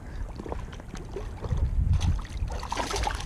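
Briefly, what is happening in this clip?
Wind buffeting the microphone.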